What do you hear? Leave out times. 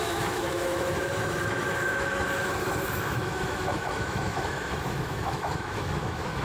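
Tobu 100 series Spacia electric limited express running away over the station's points, its wheels clattering over rail joints under several steady whining tones.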